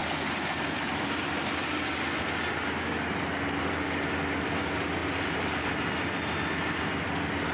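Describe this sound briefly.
Kubota DC-35 combine harvester running steadily under load as it harvests rice: its diesel engine and threshing machinery make a loud, even drone.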